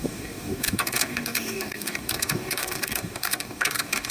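Irregular small clicks and crackles of hands working on a car horn's wiring and plug connector under the hood, several a second with no steady rhythm.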